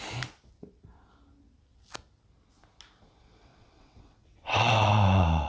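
A man's long, loud voiced sigh of approval about three-quarters of the way through, lasting about a second and trailing off into softer breath, after smelling freshly opened cannabis buds. Before it, a few faint clicks and crinkles of the opened pouch being handled.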